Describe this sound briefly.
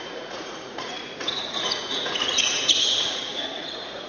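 Badminton rally: shoes squeaking on the court floor in several short high squeals, with sharp racket strikes on the shuttlecock.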